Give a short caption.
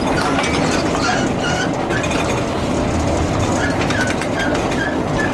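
Inside a 1949 two-axle Type N tram (a wartime KSW design) running along the track: a loud rumble of wheels and running gear that fades as the tram slows to a stop.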